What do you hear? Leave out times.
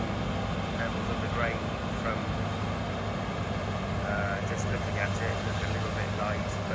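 Combine harvester cutting wheat, its engine giving a steady low drone under a constant rushing noise, with faint short chirps scattered through.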